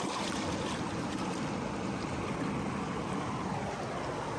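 A released Murray cod kicks its tail and splashes off through shallow water with a loud splash at the very start, then the steady rush of river rapids.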